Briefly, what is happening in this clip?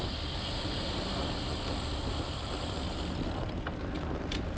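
Wind buffeting the microphone of a handlebar-mounted camera on a moving road bike, a steady loud rumbling rush mixed with tyre and road noise.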